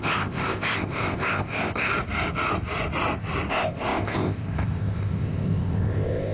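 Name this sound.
hand saw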